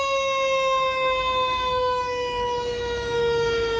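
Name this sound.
fire engine siren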